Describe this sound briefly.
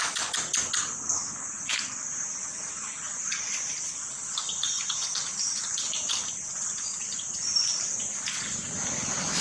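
Steady high-pitched drone of insects (crickets) in the background.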